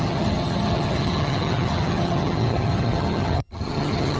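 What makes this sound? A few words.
wheel loader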